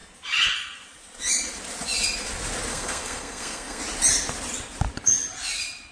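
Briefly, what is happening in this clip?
Cage birds flapping their wings in irregular flurries.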